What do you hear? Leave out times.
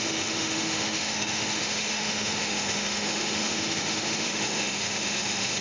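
Bench grinder running with a wire wheel brushing grime and buildup off an old brass shower-valve stem assembly held against it: a steady, loud hiss of wire on metal over the motor's hum.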